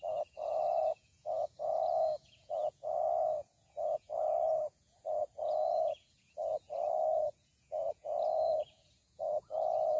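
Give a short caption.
Spotted doves cooing close by.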